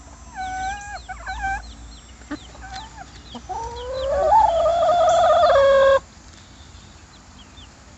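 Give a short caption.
Chickens clucking in short two-note clucks.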